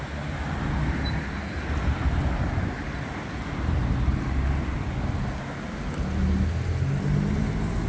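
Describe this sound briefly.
Street traffic: car engines running and passing close by, with tyre and road noise.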